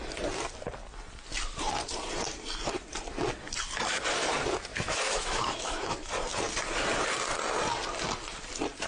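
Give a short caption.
Crushed ice being crunched and chewed, close-miked, with a metal spoon scraping and scooping through the ice in a glass bowl. A dense, constant stream of crisp crackling clicks.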